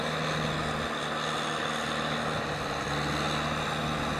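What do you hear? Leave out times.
Kubota M6040SU tractor's diesel engine running steadily under load as it drags a front blade and a rotary tiller through flooded paddy mud.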